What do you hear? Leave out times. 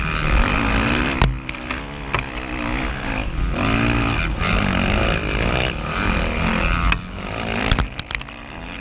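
Dirt bike engine revving up and down again and again as it is ridden hard over sand, heard from a camera on the bike or rider, with heavy wind buffeting on the microphone.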